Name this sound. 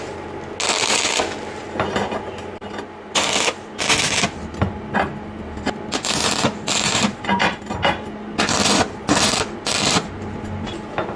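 arc welder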